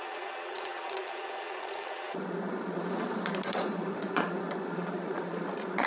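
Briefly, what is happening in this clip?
Metallic clicks and knocks of new brake pads being pushed and tapped into a front brake caliper carrier, their backing plates and spring clips snapping into place past the locking tabs.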